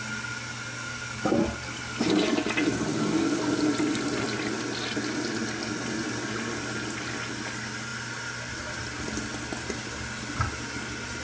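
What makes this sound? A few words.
toilet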